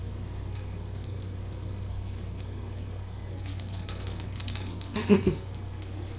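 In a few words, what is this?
dog claws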